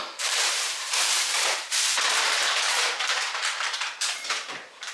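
Plastic-wrapped food packages rustling and knocking as they are handled in a refrigerator's freezer: a run of irregular crinkles and clatters.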